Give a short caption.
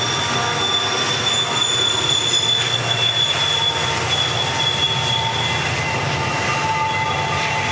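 Model trains running on a layout: a steady low rumble with long, steady high-pitched whines from the locomotives' motors and wheels on the track.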